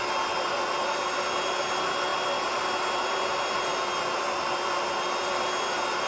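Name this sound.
air pump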